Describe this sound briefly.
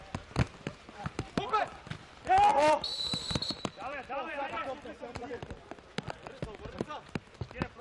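Mini-football match sounds: a ball being kicked again and again on artificial turf, with players shouting to each other.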